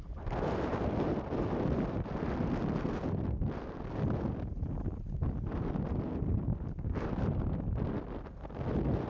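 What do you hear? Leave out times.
Wind buffeting a GoPro Session's microphone.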